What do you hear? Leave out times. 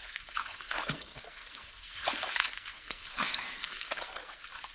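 Shallow pond water splashing and sloshing in irregular small bursts, from people wading and working a fishing net.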